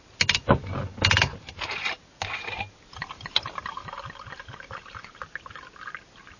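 A few loud, sharp clicks and rattles, then white wine pouring from a glass bottle into a mug for about four seconds.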